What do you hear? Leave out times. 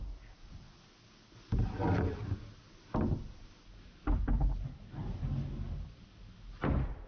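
Milled pine studs being set down and shifted into place on a wooden plank deck.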